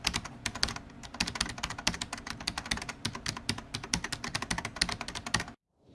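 Rapid computer-keyboard typing clicks, running for about six seconds and then stopping abruptly.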